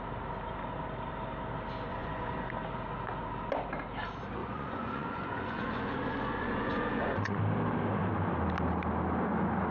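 Night-time city street noise, with a vehicle drawing near: a rising engine tone, then a low hum that grows louder. A few sharp knocks come through it, the loudest a little before the middle.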